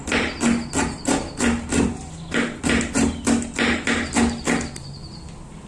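Kitchen knife chopping fresh parsley on a cutting board: a quick, even run of sharp knocks, about three a second, that stops about four and a half seconds in.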